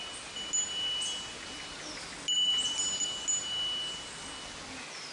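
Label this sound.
wind chime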